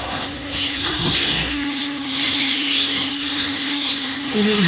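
Running water from a kitchen sink's pull-down sprayer pouring over a wet kitten and splashing into the sink, a steady hiss. A brief low voice sounds near the end.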